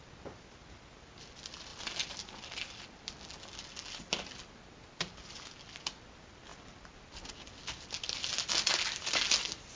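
Dry, curly wood shavings being picked up and pulled apart by hand: crinkly rustling in short bursts with a few light clicks, loudest near the end.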